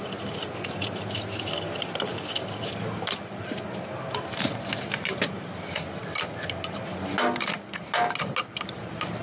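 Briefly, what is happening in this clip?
Scattered clicks, taps and knocks of hard plastic and metal parts being handled as a blue plastic automatic pump pressure controller is fitted and screwed onto a water pump's threaded outlet.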